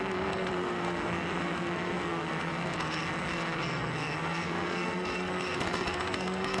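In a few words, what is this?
drone motor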